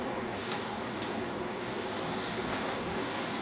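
Boat engine running steadily, a low hum, with a rasping hiss over it in two stretches, about half a second in and again from about two seconds to nearly four.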